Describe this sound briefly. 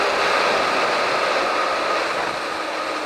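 Sport motorcycle engine heard from on the bike at speed.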